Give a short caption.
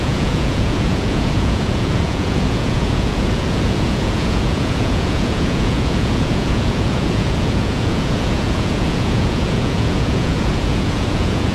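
Waterfall rushing: a loud, steady, even wash of falling water.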